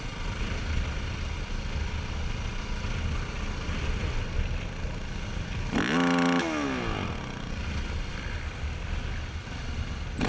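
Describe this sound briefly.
Enduro dirt bike engine running at low speed, heard on board with wind buffeting the microphone.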